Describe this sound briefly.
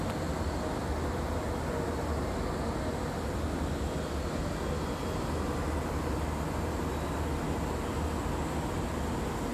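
Steady cabin noise inside an Airbus A321-211 airliner in flight: the drone of its CFM56 turbofan engines mixed with the rush of air over the fuselage, a loud, even, deep rumble.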